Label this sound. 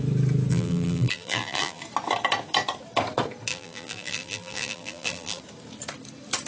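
metal clinks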